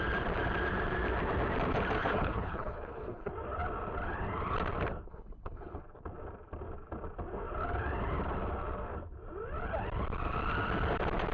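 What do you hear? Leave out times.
A radio-controlled car's motor and drivetrain, heard close up from a camera riding on the car, whining and rising in pitch with each burst of throttle over a loud rumble and rattle of the wheels on rough pavement. The throttle eases off briefly several times.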